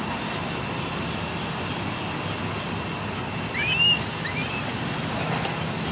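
Steady low background hum with a few short, high, rising-and-falling chirping calls about three and a half seconds in, and a brief noisy burst near the end.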